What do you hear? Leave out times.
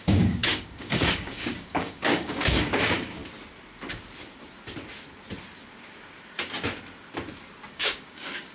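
Knocks and thuds of a plywood wall panel being handled and set down inside a bare metal van body.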